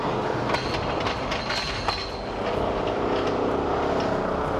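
Metal clanks and knocks of a steel lighting bar being set onto the top of a lighting stand and fitted by hand. About three seconds in, a steady drone joins and carries on.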